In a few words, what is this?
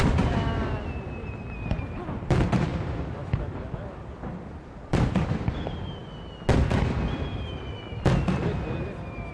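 fireworks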